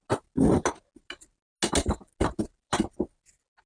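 Quick, irregular clicks and knocks of the metal frame poles of an elevated dog bed being handled and fitted together, about eight in all.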